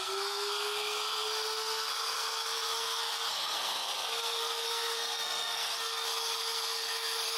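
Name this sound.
router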